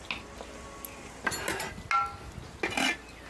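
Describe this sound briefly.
Metal serving dishes and utensils clinking and knocking while food is dished up.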